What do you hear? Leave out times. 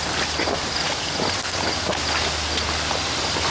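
Irregular footsteps and scuffs on a sandy dirt track, over a steady background hiss.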